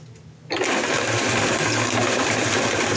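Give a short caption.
Hand-cranked Xyron adhesive machine feeding paper sheets through its rollers.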